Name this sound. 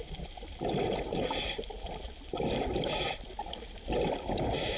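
underwater water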